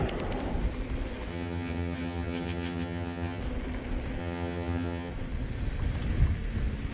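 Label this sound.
bicycle riding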